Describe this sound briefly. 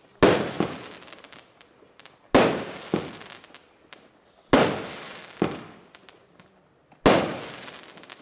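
Aerial fireworks bursting overhead.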